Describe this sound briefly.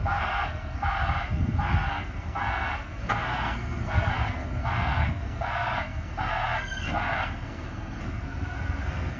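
Caterpillar 725C articulated dump truck's diesel engine running.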